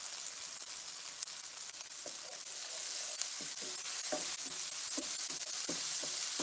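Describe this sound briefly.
Chopped onions, tomatoes and curry leaves sizzling in oil in a nonstick pan.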